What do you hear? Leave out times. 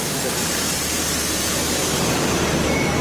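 Cable car machinery running with a steady low hum.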